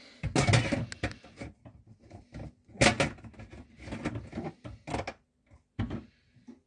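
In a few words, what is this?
dishwasher rack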